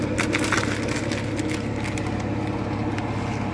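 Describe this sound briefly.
A steady machine hum throughout.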